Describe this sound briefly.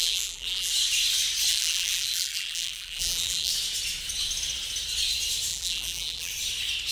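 A flock of budgerigars chattering and chirping all at once, a dense, unbroken high-pitched twittering of many birds.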